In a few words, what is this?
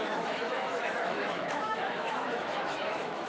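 crowd chatter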